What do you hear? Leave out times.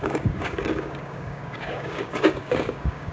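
Blue plastic container shaken and handled for a raffle draw: scattered clicks, taps and rattles of the plastic box and lid and the folded paper slips inside, over a faint steady hum.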